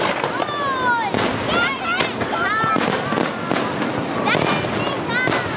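Fireworks display: a dense run of crackling with sharp bangs every second or two, and high gliding tones over it.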